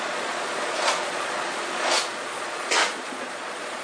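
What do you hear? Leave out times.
Bolts being taken off a plywood table-saw sled and the wooden 45-degree jig pieces handled: a scattered series of light clicks and knocks.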